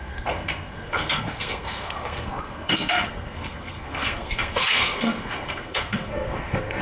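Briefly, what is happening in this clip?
Irregular metallic clinks and knocks from galvanized steel water pipes being handled on a concrete floor.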